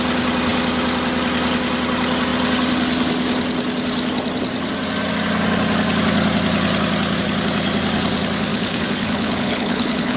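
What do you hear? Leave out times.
Engine of a 1968 Bucyrus-Erie 45C HydroCrane truck crane idling steadily.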